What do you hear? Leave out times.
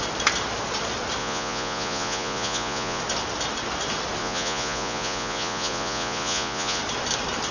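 Steady rain falling: an even hiss with many individual drops ticking sharply over it.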